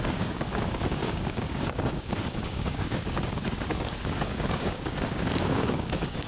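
Wind rushing over the microphone of a camera mounted on a moving recumbent trike, with frequent small knocks and rattles from the road.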